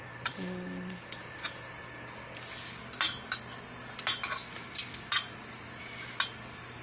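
Metal spoon and fork clinking and scraping against a stainless steel pot while scooping rice: about a dozen sharp clinks, most of them bunched in the middle.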